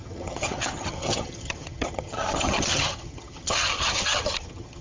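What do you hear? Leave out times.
Samsung WF9700N3W front-loading washing machine on a wool wash: a steady low hum with irregular swishing from the soaked blankets in the slowly turning drum, and a few sharp clicks.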